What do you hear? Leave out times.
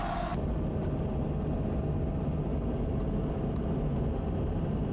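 Pickup truck driving while towing a trailer, heard from inside the cab: a steady low engine and road rumble.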